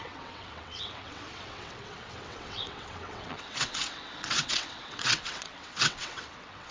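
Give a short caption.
Kitchen knife chopping fresh cilantro on a thick wooden chopping block.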